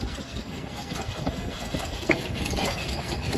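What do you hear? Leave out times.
BR Standard Class 2MT steam locomotive running past, with steam and rail clatter and scattered knocks.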